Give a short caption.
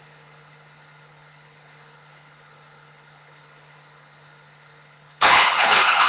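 A click.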